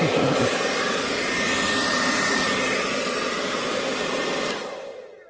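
Hair dryer blowing steadily, pushing poured acrylic paint out across a canvas. It is switched off just before five seconds in, and its motor winds down to silence.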